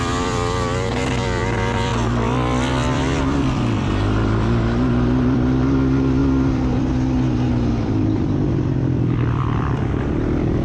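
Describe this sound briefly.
Quad bike engine heard from on board, running under load, its pitch rising and falling over and over as the throttle is opened and eased off.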